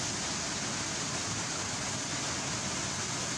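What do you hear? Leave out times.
Very heavy rain and storm-force wind of a super cyclone: a loud, steady rushing noise.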